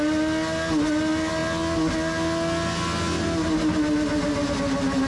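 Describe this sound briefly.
Kawasaki ZX-6R's inline-four engine accelerating through the gears.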